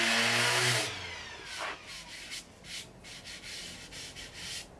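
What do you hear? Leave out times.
A few knocks.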